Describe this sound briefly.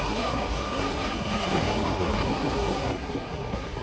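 Loaded bogie oil tank wagons of a freight train rolling past slowly.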